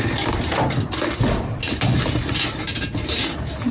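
Soft rustling and light scraping of hands handling a large rosette succulent and a small white pot, with a few faint knocks as the plant is tried in the pot.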